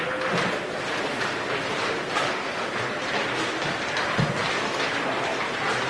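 Open-air football pitch ambience: a steady rushing noise with faint distant shouts, and a few dull thuds, the clearest about four and a half seconds in.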